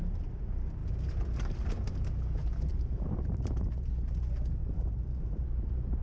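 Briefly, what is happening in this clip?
A boat's engine running steadily at low speed, with wind buffeting the microphone.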